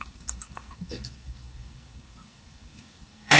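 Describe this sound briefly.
Electric stick blender running steadily in a tall jug, emulsifying garlic, lemon juice and a thin stream of oil into a creamy garlic sauce.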